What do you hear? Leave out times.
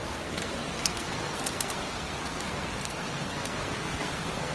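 Creek in flood.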